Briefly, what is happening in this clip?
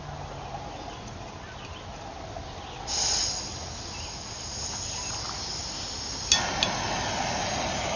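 Small canister gas stove being lit.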